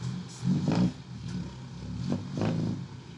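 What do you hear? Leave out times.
Dump truck's diesel engine revved in a string of short, sharp bursts.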